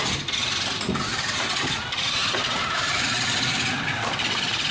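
Battery-powered RC car running, its electric motor and gears whining as it drives over a stone patio, with a few short clicks.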